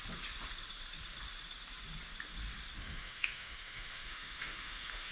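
Rainforest ambience: a steady high chorus of insects, joined from about a second in by a loud, rapid, high-pitched pulsing trill held at one pitch for about three seconds, with a few short chirps here and there.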